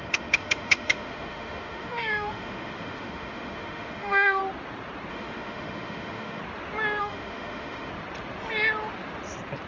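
A person imitating a cat, giving four short meows about two seconds apart to attract a squirrel, each about half a second long at a steady pitch, with a fifth starting at the end. Before the first meow come five quick, sharp clicks.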